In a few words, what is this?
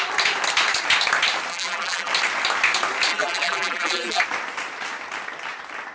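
applause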